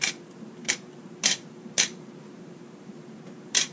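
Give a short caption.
Plastic LEGO pieces clicking and clattering on a wooden tabletop as hands rummage through a loose pile: single sharp clicks, with stretches of dense rattling in between.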